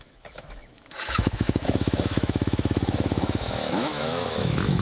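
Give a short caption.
Motocross dirt bike engine revving hard, its pitch rising and falling over and over as the rider accelerates and shifts through corners.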